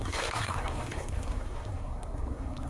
La Grande-Paroisse, France - Boat on the Seine river
Sound of the river flowing and a boat passing by on the Seine river.
28 December 2016, 09:10